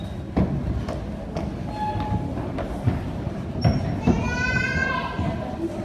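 Children's footsteps knocking irregularly on stage steps as they climb up one after another, over low chatter. A high child's voice calls out for about a second near the end.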